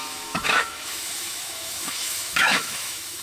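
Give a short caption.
Metal spatula stirring chopped pork and green herb paste in a wok.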